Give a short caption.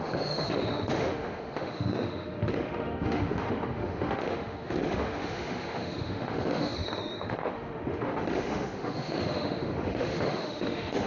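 New Year's Eve fireworks going off all around: a dense, continuous crackle of firecrackers and bangs.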